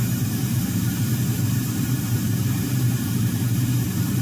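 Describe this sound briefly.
Paint spray gun hissing steadily as it coats the petals, with a few brief breaks in the spray, over a constant low hum.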